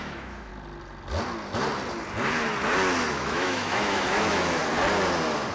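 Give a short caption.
Ski-Doo Summit 850X G4 snowmobile's 850 E-TEC two-stroke twin started and revved hard in long pulls on a stand, the track spinning free as the clutches shift.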